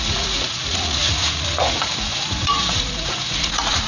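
Ketchup-coated spaghetti, sausage and vegetables sizzling in a non-stick frying pan while being tossed with chopsticks, with a few sharp clicks of the chopsticks against the pan.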